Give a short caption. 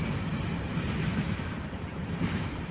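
The last cars of a freight train roll past on the rails. The rumble and wheel noise fade steadily as the train moves away.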